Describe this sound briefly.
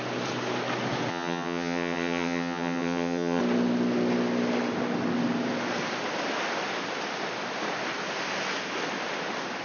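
Wind buffeting the microphone over waves and surf, with the engines of center console boats running past.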